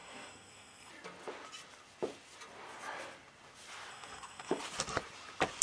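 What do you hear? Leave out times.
Metal-on-metal clinks, scrapes and knocks as a BMW F650GS swingarm is worked into the frame and its pivot bolt pushed through.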